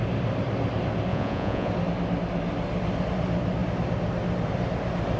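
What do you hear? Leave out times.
DC Rail Freight Class 60 diesel locomotive passing close by, its engine running with a loud, steady low drone and a fast regular beat.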